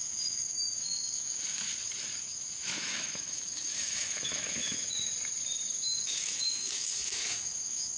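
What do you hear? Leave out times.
Insects chirping in a steady, high continuous chorus, with scattered short high chirps and a few brief rustling noises.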